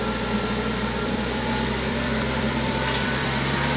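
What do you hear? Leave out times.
TYM T474 compact tractor's diesel engine running steadily under load while pulling a land plane through dirt. The engine note shifts in pitch a few times.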